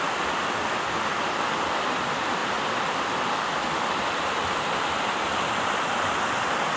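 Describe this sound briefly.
Creek water rushing over rocks in small rapids: a steady, even rush.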